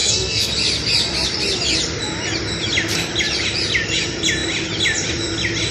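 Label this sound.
birds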